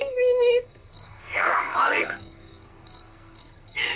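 Crickets chirping steadily in the background, a high pulsing chirp about three times a second, under a woman crying: a drawn-out sob at the start and a ragged gasping breath about one and a half seconds in.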